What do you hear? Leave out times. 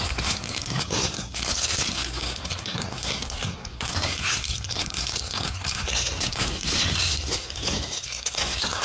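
Foil-faced bubble insulation crinkling and rustling as it is cut with scissors and pressed into a car door's window frame, with many small irregular crackles.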